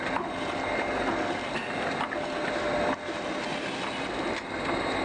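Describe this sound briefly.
Circular knitting machine running, its needle cylinder turning with a steady, dense clatter of fine clicks.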